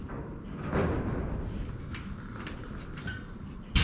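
Small hand-held sandblasting gun loaded with dry iron sand, giving a short, loud hiss of air and grit near the end, after a few faint handling clicks.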